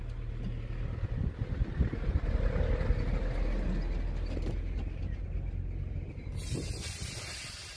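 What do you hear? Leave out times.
Low engine rumble of an open game-drive vehicle standing or creeping along.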